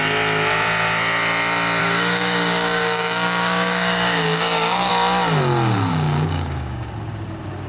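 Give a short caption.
Super Stock two-wheel-drive pulling truck, a late-1970s Ford pickup, running at full throttle as it drags a weight-transfer sled, its engine speed rising and falling through the pull.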